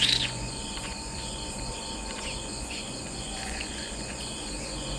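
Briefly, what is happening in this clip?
Insects chirping in a steady, regular pulsing rhythm with a constant high whine beneath.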